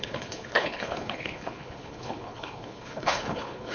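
Coffee poured from a small pitcher into a glass mason jar of ice: faint trickling, with soft knocks about a second in and again near the end.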